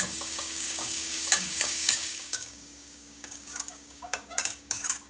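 Metal spatula scraping and clacking against a wok as water spinach and pork belly are stir-fried, over a sizzle that fades about halfway through.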